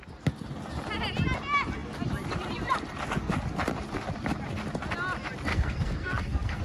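Young soccer players shouting and calling to each other during play, over running footsteps and scuffing on the dirt pitch. A single sharp knock comes under half a second in.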